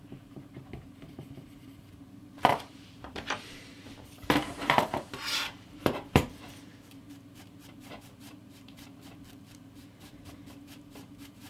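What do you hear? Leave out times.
Hands cleaning a bare graphics card circuit board: scattered light clicks and taps.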